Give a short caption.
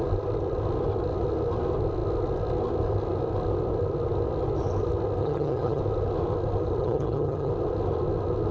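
Steady wind rush and tyre noise of a road bicycle riding at speed, picked up by a handlebar-mounted camera.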